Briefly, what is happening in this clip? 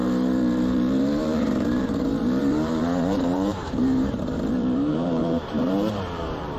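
Enduro dirt bike engine revving up and down over and over as the throttle is worked, its pitch constantly rising and falling.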